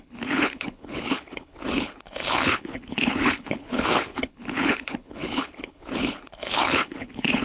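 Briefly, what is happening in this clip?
Chuck E. Cheese's Ticket Muncher ticket-redemption machine munching.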